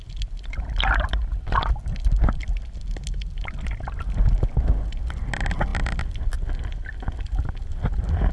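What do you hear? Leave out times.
Water sloshing and gurgling, heard muffled from a camera held underwater, over a steady deep rumble. Several louder splashing, bubbling bursts come and go.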